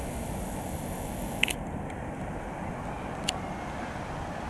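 Steady low outdoor rumble, with two faint clicks about a second and a half and three and a half seconds in.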